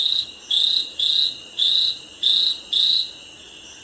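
A night-calling animal repeating a loud, high-pitched chirping call about six times, a little over half a second apart. The calls stop a bit past three seconds in, leaving a steady high insect-like trill that runs on underneath.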